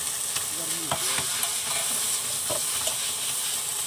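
Chow mein noodles sizzling in a large wok as they are stirred, a steady hiss with several sharp metallic clinks.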